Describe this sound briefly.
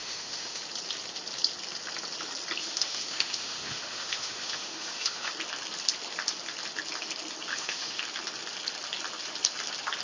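Steady rain: an even hiss with many separate drops ticking sharply through it.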